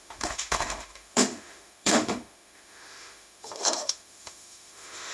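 Small plastic toy switches being handled, giving a series of short, irregular clicks and knocks of hard plastic.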